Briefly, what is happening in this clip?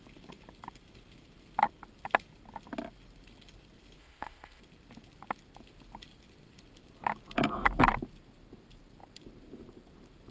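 Underwater sound picked up by a camera housing on a speargun: scattered sharp clicks and crackles over a low hiss.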